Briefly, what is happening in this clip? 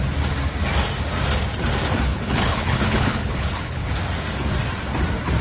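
Coal hopper cars of a freight train rolling past close by: a steady low rumble of steel wheels on the rails with irregular clatter.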